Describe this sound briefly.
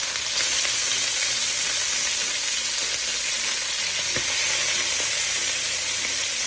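Chicken pieces searing in hot oil in an enamelled cast-iron pot, a steady sizzle as they are turned with tongs.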